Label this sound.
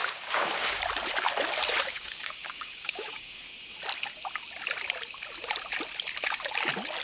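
water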